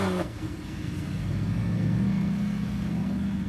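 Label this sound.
car engine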